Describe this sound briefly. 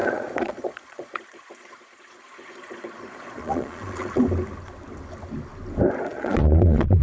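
Water sloshing and splashing around a kayak.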